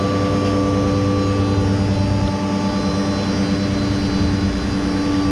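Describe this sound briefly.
Electric drive of a bunker's searchlight-mirror installation running with a steady, even hum as the hatch over the mirror closes. It starts and stops abruptly.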